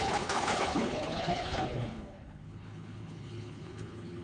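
An engine revving with sharp crackles, cut off abruptly about two seconds in. Then the quieter, steady low note of an Audi R8 with a Larini aftermarket exhaust running at low revs as it rolls slowly along, its pitch edging up slightly.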